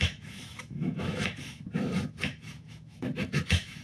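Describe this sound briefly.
Kitchen knife cutting and trimming a peeled raw potato on a wooden cutting board: a run of crisp cuts and taps of the blade on the board, with rasping strokes between them.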